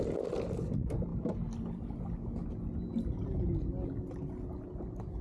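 Wind and water noise around a small fishing boat, with a short hiss in the first second and two sharp knocks soon after.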